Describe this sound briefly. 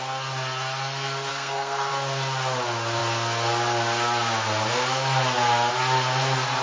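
Handheld electric power tool running against a collage surface.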